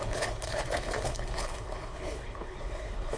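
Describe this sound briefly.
Plastic bag crinkling and rustling as a bagged cable is pressed down into a cardboard box, with a few light clicks of handling.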